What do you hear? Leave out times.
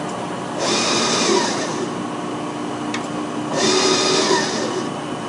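CCI Citron surface grinder running on automatic, its hydraulic table traversing back and forth over a steady hum.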